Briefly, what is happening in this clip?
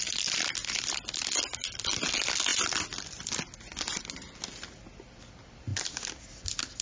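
Trading card pack wrappers being torn open and crinkled: runs of crackling tears and rustles.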